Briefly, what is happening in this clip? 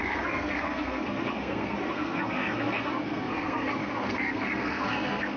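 A large flock of 31-day-old broiler chickens clucking, many short calls from many birds overlapping into a constant chatter.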